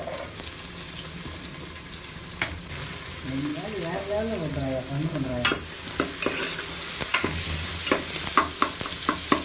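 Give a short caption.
Chopped onions sizzling in hot oil in an aluminium pressure cooker, frying in the first stage of a mutton kulambu.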